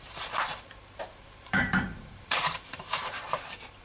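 A wooden spoon scooping flour out of a paper flour bag and tipping it into a steel pot, giving a handful of short scrapes, taps and paper rustles.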